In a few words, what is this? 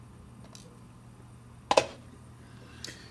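click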